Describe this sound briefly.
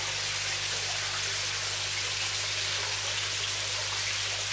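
Steady running, trickling water in a koi pond, with a low steady hum underneath.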